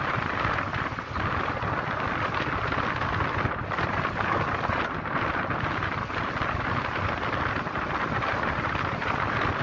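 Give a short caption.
Steady rushing wind noise on the microphone mixed with the road noise of a moving vehicle, even and unbroken throughout.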